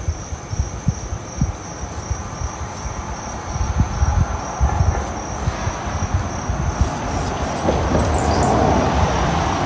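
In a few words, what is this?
cricket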